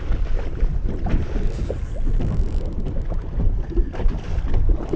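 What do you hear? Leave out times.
Wind buffeting the microphone aboard a boat at sea, a loud, uneven low rumble, with scattered small knocks and clicks from hands rigging a frozen flying fish bait on the bait board.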